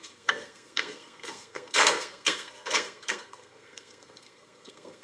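A run of sharp clinks and knocks, about two a second, trailing off after about three and a half seconds.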